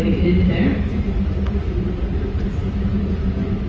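Steady low rumble of a gas-fired glassblowing glory hole furnace burning, with a voice heard briefly in the first second.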